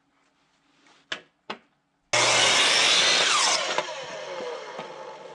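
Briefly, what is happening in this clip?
Makita sliding miter saw cutting rough-cut lumber in three short runs.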